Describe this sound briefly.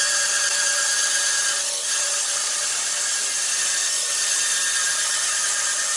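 Bandsaw cutting a thick wooden blank along a curve: a steady sawing noise with a thin high whine from the running blade, easing briefly a few times as the work is turned.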